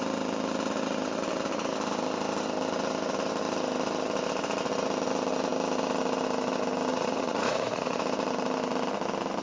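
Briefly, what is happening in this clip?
Home-built 168cc twin-cylinder Derbi motorcycle engine kick-started: three short kicks.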